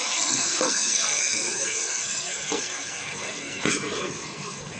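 Beef tripe and offal sizzling in sauce in a pan while a metal spoon stirs them, with a steady hiss and three sharp knocks of the spoon against the pan, the last one the loudest.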